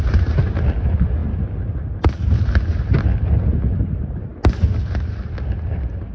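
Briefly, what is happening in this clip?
Aerial firework shells exploding.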